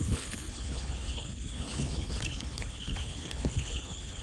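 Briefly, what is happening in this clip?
Footsteps and rustling outdoors.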